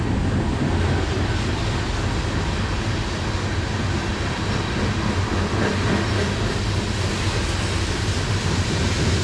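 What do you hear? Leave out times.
Loaded coal train's open hopper cars rolling past close by, their steel wheels running steadily on the rails.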